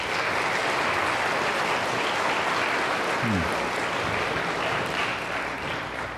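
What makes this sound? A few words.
audience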